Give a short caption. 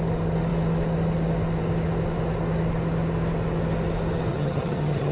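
A recovery truck's engine runs steadily with a constant low hum while the winch line drags a submerged pickup up the boat ramp.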